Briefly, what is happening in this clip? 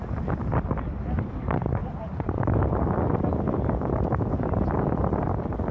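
Wind buffeting the camera microphone in a low, steady rumble, over the voices of passers-by and scattered short knocks.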